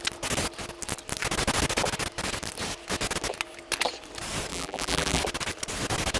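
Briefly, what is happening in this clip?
Aerosol spray can of red oxide primer hissing in many short bursts as it coats a cast-iron engine crankcase.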